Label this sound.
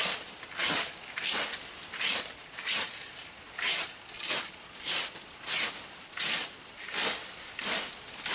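rake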